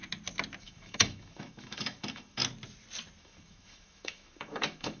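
Irregular clicks and knocks of metal and plastic parts as an EWM Mira 251 MIG welder's four-roll wire feed and front connector are worked by hand. The sharpest click comes about a second in, with another cluster of clicks near the end.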